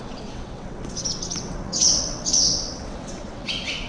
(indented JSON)
{
  "title": "Ptuj, Slovenia - with clogs, up and down the street",
  "date": "2014-07-29 19:35:00",
  "description": "street and yard ambience, walk, clogs, birds ...",
  "latitude": "46.42",
  "longitude": "15.87",
  "altitude": "228",
  "timezone": "Europe/Ljubljana"
}